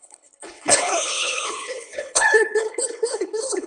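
A sudden sharp cough-like vocal outburst about a second in, followed by laughter in short, rapid bursts.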